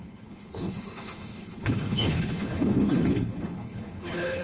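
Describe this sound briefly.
Steady engine and road noise from inside a moving vehicle on a wet road.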